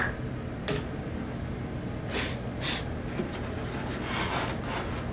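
Two sharp clicks in the first second as a bench power supply is switched on, followed by soft brushing and rubbing as a foam-board fuselage is slid across the table through a hot-wire foam cutter.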